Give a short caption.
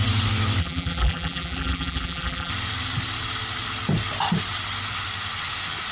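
Chicken pieces frying in hot oil in a pot, a steady sizzle.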